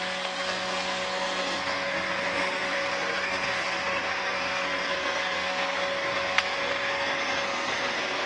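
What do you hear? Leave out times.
Trailer-mounted leaf vacuum running steadily, its engine and fan giving a constant rush of air with a held hum underneath as it sucks in raked leaves through its intake hose.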